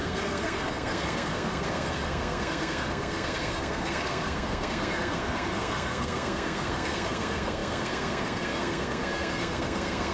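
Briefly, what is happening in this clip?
Rock hopper cars of a freight train rolling over a railroad diamond crossing, their wheels hammering across the flange gaps in a loud, continuous fast clatter of impacts.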